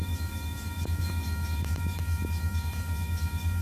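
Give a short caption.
Union Pacific 2502's diesel engine rumbling in the distance as it leads a train toward the listener, a steady low drone with a few scattered sharp clicks.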